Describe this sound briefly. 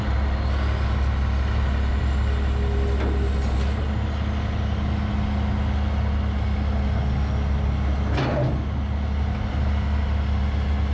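Komatsu PC450LC-7 hydraulic excavator's six-cylinder diesel engine running steadily as the boom, arm and bucket are worked, with faint rising and falling hydraulic whines.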